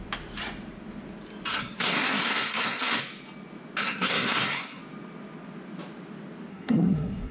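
Work noises on a truck's large-diameter steel cat-back exhaust as its tailpipe clamp is loosened and the pipe swung up. There are two short bursts of metallic scraping and rattling about one and a half and three and a half seconds in, a few light clicks, and a dull knock near the end.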